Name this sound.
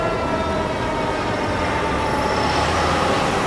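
fire truck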